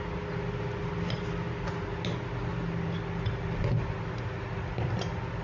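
A knife cutting through a waffle on a ceramic plate: scattered light clicks and taps of the blade against the plate, with a louder knock just before four seconds in as the knife is set down, over a steady low hum.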